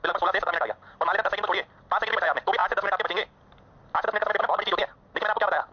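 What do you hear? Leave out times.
A man speaking in short phrases with brief pauses between them. The voice sounds somewhat thin, like a phone line.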